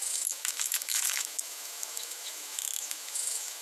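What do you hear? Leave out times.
Aerosol spray paint hissing in many short, irregular bursts, which lay fine speckles of paint over the sleeves.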